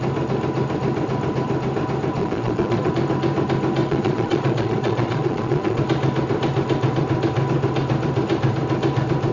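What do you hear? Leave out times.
CNY E900 computerized embroidery machine stitching at speed: a steady rapid needle clatter over the hum of its motor.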